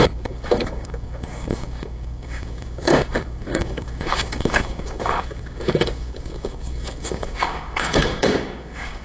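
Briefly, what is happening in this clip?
Irregular clicks, knocks and thunks of hands working on the 4th-gen Toyota 4Runner's grille parts.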